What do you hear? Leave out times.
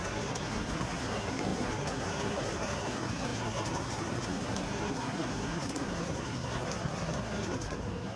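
Race car engine running hard at speed around a dirt oval, with heavy wind and track noise on the in-car camera microphone.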